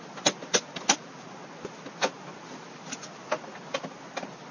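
Sharp plastic clicks and snaps as plastic pry tools are worked into the seam of a TV's plastic rear cover to pop it loose: three loud snaps in the first second or so, another a little after two seconds, then several lighter clicks.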